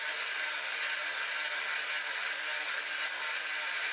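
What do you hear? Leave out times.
Corded angle grinder running steadily with an 8 mm dry-drilling bit grinding into hard ceramic tile: a high motor whine over a continuous grinding hiss.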